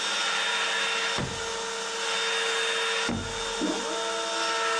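A Makita router working as a CNC spindle, running and milling wood, with the dust extraction drawing chips through its brush dust shoe: a steady high whine over a wide cutting and suction noise. The level dips briefly about one and a half seconds in and again a little past three seconds.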